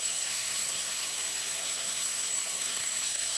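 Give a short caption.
Hercules HCB81B brushless impact driver hammering continuously at full power against a hydraulic dyno load: a steady dense rattle with a thin high whine on top, drawing heavy current under load.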